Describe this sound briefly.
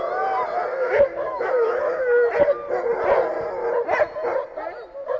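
A pack of sled dogs howling, yipping and barking together, many voices overlapping and wavering in pitch, with short sharp barks scattered through the chorus.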